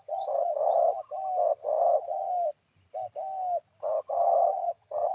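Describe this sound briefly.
Spotted doves cooing close by.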